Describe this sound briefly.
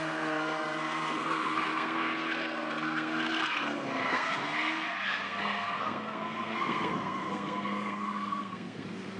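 Nissan S-chassis drift cars sliding through a cone course: engines revving up and down again and again, with tyres squealing throughout.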